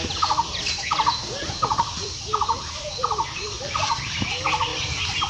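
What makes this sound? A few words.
bird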